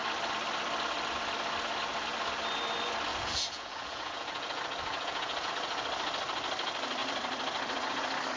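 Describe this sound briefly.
Scania lorry's diesel engine running steadily at idle close by, with a few sharp clicks scattered through.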